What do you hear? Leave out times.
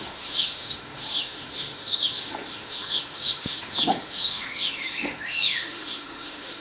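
Small birds chirping continuously in rapid, repeated high chirps.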